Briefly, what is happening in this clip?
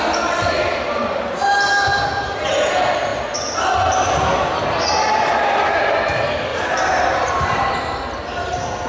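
Volleyball rallies in a large echoing gym: the ball is struck and hits the floor several times, while players and spectators call out and chatter throughout. The sound eases briefly between points.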